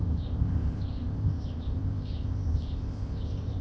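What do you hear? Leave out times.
Many small birds chirping in short, quick high calls over a steady low rumble.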